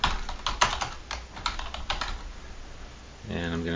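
Typing on a computer keyboard: a quick run of key clicks that thins out after about two seconds.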